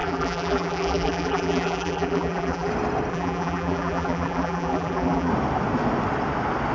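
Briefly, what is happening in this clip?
Suburban train running on the track with a steady rumble.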